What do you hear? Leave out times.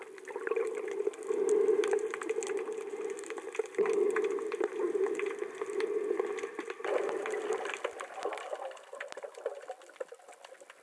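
Muffled underwater water noise picked up by a camera held below the surface while snorkeling, with many scattered small clicks.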